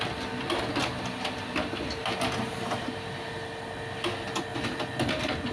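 HP Color LaserJet Pro MFP M176n colour laser printer running a test print: a steady hum, with two spells of rapid clicking and clattering from the paper-handling mechanism, about half a second in and again near the end.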